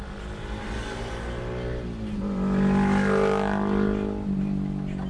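Suzuki Carry Futura's engine heard from inside the cab, rising in pitch about two seconds in as it picks up revs, running loudest for a second or two, then easing off.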